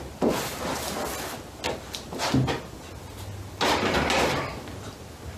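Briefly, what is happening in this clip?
Plastic spreader scraping and folding body filler on a mixing board, working the hardener in until the colour is even: a run of irregular short scrapes.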